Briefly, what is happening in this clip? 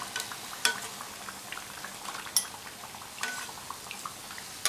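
Rava bondas deep-frying in hot oil, a steady sizzle. A few sharp metal clinks cut through it as a spatula and a wire skimmer touch the pan while the bondas are turned and lifted out.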